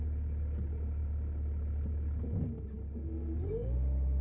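Skid loader engine running with a steady hum, heard from the cab. Near the end it revs up, rising in pitch and holding higher as the loader moves off with a load of hay bales.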